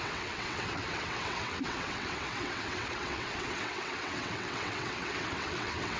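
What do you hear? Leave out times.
Heavy rain falling steadily, a continuous noisy hiss.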